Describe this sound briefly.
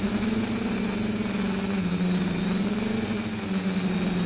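FPV quadcopter's electric motors and propellers buzzing steadily in flight, picked up by its onboard camera.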